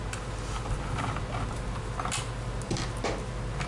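Small irregular clicks and ticks of a screwdriver backing out the metal mounting screws of a hard drive in a NAS drive bay, the loudest a little before and after three seconds in, over a faint steady hum.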